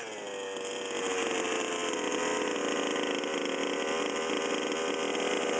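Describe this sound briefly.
Two-stroke gasoline engine of a 1/5-scale Redcat rally RC car with an expansion pipe, revving up and down again and again as the car is driven.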